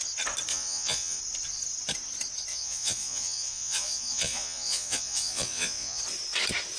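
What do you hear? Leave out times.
Steady high-pitched chirring of insects.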